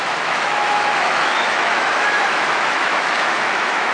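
An audience applauding: dense, even clapping at a steady level.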